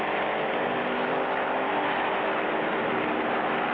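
Race car engine running steadily, a continuous engine drone with no letup.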